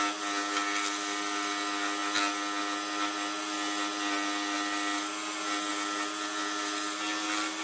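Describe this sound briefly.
Pégas 21-inch scroll saw running steadily, its fine fretsaw blade cutting a wooden tree slice.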